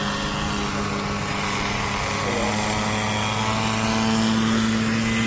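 Model-airplane engine of a radio-controlled aerobatic biplane running steadily at speed. Near the end its note steps up in pitch and gets louder as the throttle is opened to hold the plane nose-up on its propeller in a hover.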